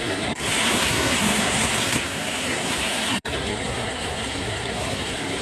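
Tractor-driven 60 hp threshing machine running steadily, powered by an Eicher 548 diesel tractor, while pigeon-pea plants are threshed. A louder, hissier rush rises about half a second in and lasts about a second and a half.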